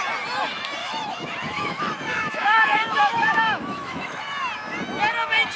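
Several voices yelling and cheering at once, high-pitched shouts overlapping as spectators urge on a ball carrier in a football game. The shouting gets louder about halfway through and peaks again near the end.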